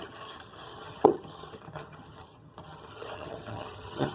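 Corrugated cardboard shipping box being handled and pushed aside, scraping and rustling. A sharp knock comes about a second in, and a lighter one near the end.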